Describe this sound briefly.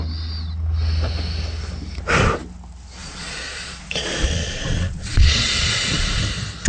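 Scroll saw running and cutting thin wood, a steady mechanical hum and buzz.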